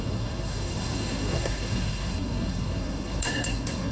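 Beaten egg mixture poured into a hot non-stick frying pan with a faint hiss, followed near the end by four or five sharp clinks of kitchenware against the pan or bowl, over a low steady hum.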